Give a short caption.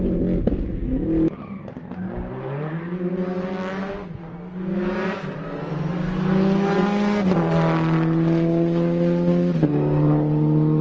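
Rally cars' engines revving hard as several cars pass one after another, the engine note climbing and dropping in steps through gear changes, with rapid crackling from the exhausts on the loudest passes.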